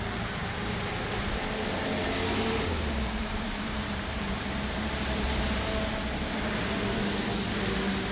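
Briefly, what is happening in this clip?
Heavy rain falling steadily on a flooded street.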